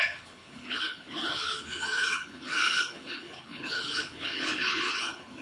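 A pen of pigs squealing and grunting as they crowd and jostle at the trough at feeding time, with a rapid run of short, high squeals over continuous low grunts.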